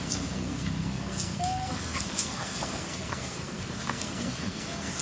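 Short, high-pitched animal chirps and squeaks now and then, the loudest a quick falling chirp near the end, with one short lower call a little under two seconds in, over a low steady hum. A sharp click at the very start.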